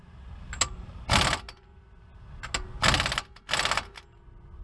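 Impact wrench on its lowest setting hammering in three short bursts, with a few light clicks between. It is running the rear differential pinion nut down a little at a time to line up the alignment marks and set the pinion preload.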